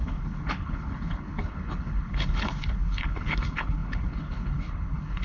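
Scattered light clicks and taps as thin bamboo skewers are pushed through raw fish and shrimp and knock against a wooden cutting board, over a steady low rumble.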